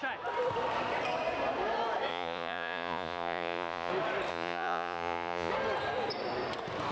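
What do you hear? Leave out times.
Echoing sports-gym ambience: many people talking at once, blurred into babble by the large hall, with scattered thuds and knocks of play on the courts.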